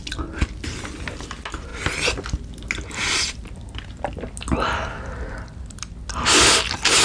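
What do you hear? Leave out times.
Close-miked eating sounds of a snow crab meal: chewing, with many small crackles and snaps of crab shell being handled and broken by hand.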